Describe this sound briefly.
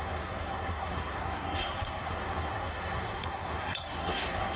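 TGM6A diesel-hydraulic shunting locomotive approaching.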